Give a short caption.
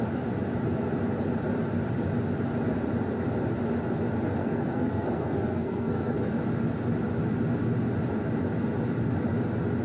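Passenger train running along the track, heard from inside at the rear of the train: a steady rolling rumble.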